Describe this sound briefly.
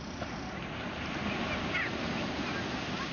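Small waves breaking and washing up on a sandy beach, with wind on the microphone.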